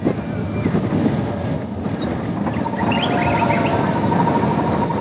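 Roller coaster train of Expedition Everest rolling along its track, with a steady rumble and wind buffeting the microphone. About halfway in, a steady high-pitched whine joins the rumble.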